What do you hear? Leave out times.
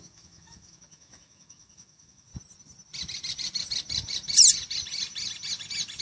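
Double-collared seedeater (coleiro) singing.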